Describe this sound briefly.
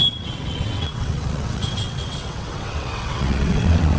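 Road traffic of motorcycles and cars, a steady low engine rumble.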